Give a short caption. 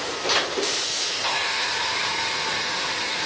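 Huller Hille Bluestar 6 CNC horizontal machining center running with its coolant spraying inside the enclosure, a steady hiss.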